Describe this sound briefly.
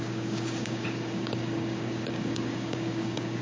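Stylus tapping and stroking on a tablet screen as numbers are handwritten.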